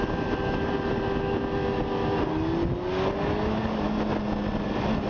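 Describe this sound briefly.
Heavy wind rush over the microphone with a sport motorcycle's engine running at riding speed underneath.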